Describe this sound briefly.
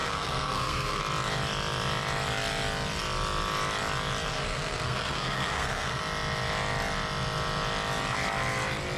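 Cordless electric dog-grooming clippers running steadily with a motor hum as the blade is worked through long white fur on a dog's leg.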